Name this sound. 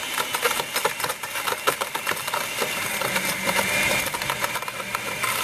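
blender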